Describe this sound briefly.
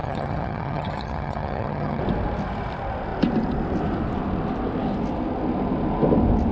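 Steady rumble of road traffic crossing a bridge overhead.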